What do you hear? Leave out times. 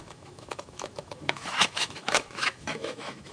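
Hands handling a TI-Nspire CX graphing calculator close to the microphone, its plastic casing rubbing against the fingers.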